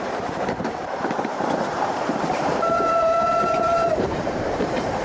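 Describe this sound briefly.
Isle of Man Railway narrow-gauge steam train running, its carriage wheels clattering over the rail joints.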